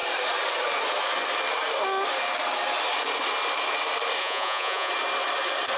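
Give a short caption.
Electric fan running: a steady, even whoosh of air noise with no pitch to it.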